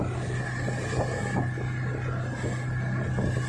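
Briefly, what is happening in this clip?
Outboard motor of a tow boat running steadily at speed, with water splashing and slapping in the wake.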